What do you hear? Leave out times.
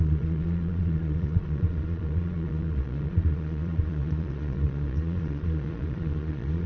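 Jet airliner cabin noise while taxiing: a steady low rumble with a constant engine hum at taxi power.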